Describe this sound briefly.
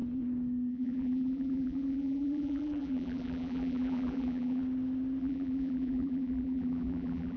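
Motorcycle engine heard from a helmet-mounted camera, with road and wind noise. The revs fall as the bike slows.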